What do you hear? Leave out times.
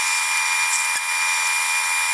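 Metal lathe running while a twist drill in the tailstock chuck bores into a workpiece spinning in a four-jaw chuck: a steady machine buzz with a thin high tone.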